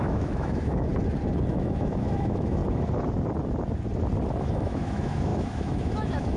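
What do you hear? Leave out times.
Wind buffeting the microphone as a loud, steady low rumble, with faint voices in the background.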